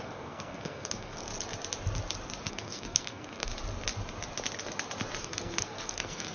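Footsteps crunching through dry moss, lichen and twigs on the forest floor: a dense run of small crackles and snaps.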